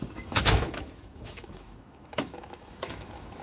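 An exterior door unlatched and pushed open: a latch click, then the loudest clatter just under a second in. A few lighter knocks and clicks follow.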